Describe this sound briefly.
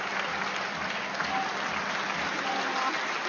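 Audience applauding, steady clapping from a large crowd.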